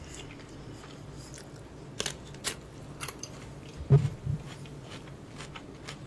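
Close-miked chewing and wet mouth clicks of someone eating seafood, with a sharp crunching bite about four seconds in as a slice of cucumber is bitten.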